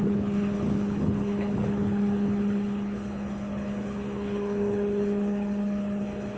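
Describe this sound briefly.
Rollback tow truck's hydraulic bed system running as the steel deck is moved, with the diesel engine driving the pump.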